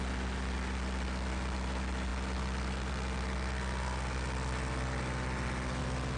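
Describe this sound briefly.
The Ford Trimotor's radial engines and propellers running loud and steady in flight, heard from inside the cockpit.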